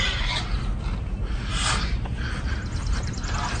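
Outdoor ambience: scattered bird chirps and a brief fast trill near the end over a steady low rumble.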